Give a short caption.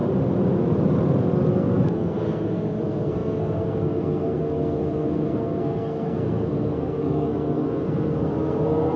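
Motorcycle engine running under way.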